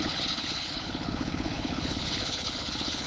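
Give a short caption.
Homemade engine-driven circular saw bench running steadily while acacia wood is ripped into beams.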